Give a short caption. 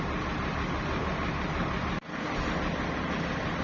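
Sawmill machinery running steadily, a motor's even low beat under a dense mechanical noise.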